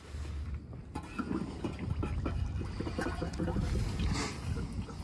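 Red-hot steel knife blade being quenched in a container of oil: the liquid sizzles and bubbles around the blade, with scattered knocks of the blade against the container and a brief hiss about four seconds in.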